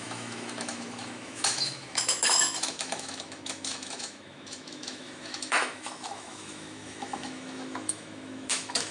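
Sharp metal clinks and knocks as a Maruti Alto's rear brake drum is worked loose and pulled off the hub, a handful of separate knocks with a cluster near the start, over a steady low hum.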